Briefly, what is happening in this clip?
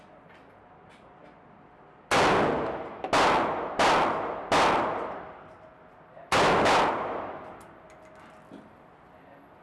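AR-15 rifle fired in slow, single shots, about nine in all: a group of four in quick succession, a close pair.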